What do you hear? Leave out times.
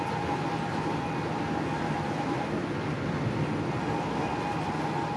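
Interior of an HST (InterCity 125) Mark 3 passenger coach running at speed: a steady rumble of wheels on the rails and running noise.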